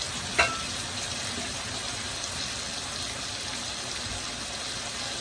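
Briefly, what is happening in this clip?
Green beans and sliced onion sizzling in oil in a frying pan: a steady frying hiss.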